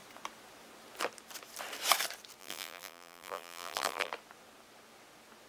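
Thin wrapping paper and card packaging of a phone box rustling and crinkling as they are handled, in several short bursts, the loudest about one and a half seconds in.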